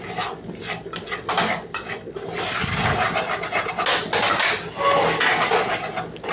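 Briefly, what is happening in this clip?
Metal spoon scraping and stirring dry manioc flour toasting into farofa in a metal saucepan: a continuous gritty rubbing with many small scrapes and clinks against the pan.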